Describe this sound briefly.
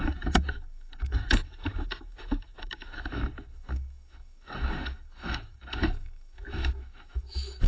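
Dog sled gliding over a snow trail behind a running dog team: the runners hiss and scrape in uneven swells, with a few sharp knocks from the sled.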